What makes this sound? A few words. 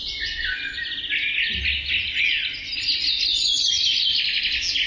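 bird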